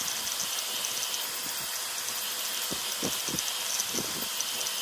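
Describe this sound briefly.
A 3D printer, an Ender 5 Pro rebuilt as a ZeroG Mercury 1.1 CoreXY, printing at high speed (400 mm/s, 40k acceleration). Its stepper motors and fast-moving toolhead make a mechanical whir with short sharp clicks and knocks scattered throughout. Over it runs the steady hiss of a CPAP part-cooling blower.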